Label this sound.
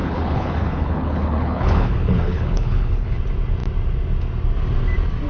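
car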